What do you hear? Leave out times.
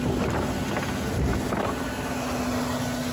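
Kärcher B 150 R ride-on scrubber-sweeper running with a steady hum while its front sweeping brooms pick up debris.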